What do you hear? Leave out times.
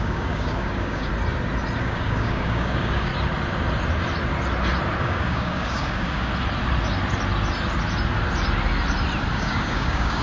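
Many short, high bird chirps over a steady low rumble and hiss.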